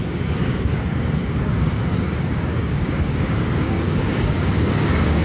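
Steady wind rumble on the microphone with engine and road noise, recorded while riding a motorcycle through city traffic.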